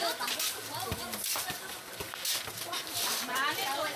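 Children's voices and chatter, with a few short sharp knocks in the middle.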